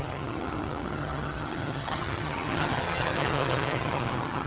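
A road vehicle's engine passing close by on the road, a steady low hum that grows louder to a peak about three seconds in and then eases off.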